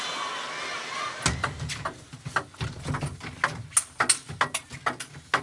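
Table tennis rally: a fast, irregular run of sharp clicks as the celluloid ball strikes bats and table, with dull thumps beneath. It begins about one and a half seconds in, as a steady crowd hum drops away.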